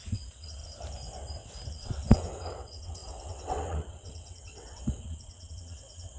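Insects chirping steadily in a fast, high, pulsing trill over a low rumble, with one sharp knock about two seconds in.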